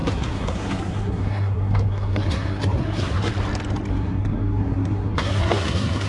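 A boat's motor running steadily with a low hum, under water noise and a few small knocks.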